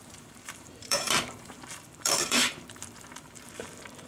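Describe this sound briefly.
Metal tongs clinking and scraping against a stainless steel saucepan while stirring instant noodles in broth, with scattered knocks.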